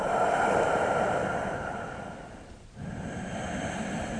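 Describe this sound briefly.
A man breathing slowly and deeply, close to the microphone.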